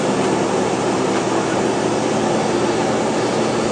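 Steady, even hiss with a faint low hum under it, unchanging in loudness.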